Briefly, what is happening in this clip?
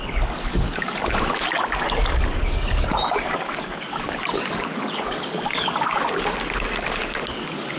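Water splashing and sloshing irregularly, with scattered clicks and knocks and a few faint, short, high bird chirps.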